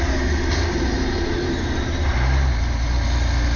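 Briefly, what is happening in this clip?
Nissan Diesel KG48U truck crane's 12.5-litre PF6TB turbocharged, intercooled diesel engine running while the crane drives along the road, its note dropping and picking up again several times.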